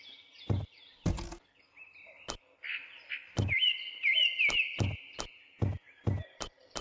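About a dozen sharp knocks or thuds at irregular intervals, coming faster in the second half, over a run of repeated high chirping calls.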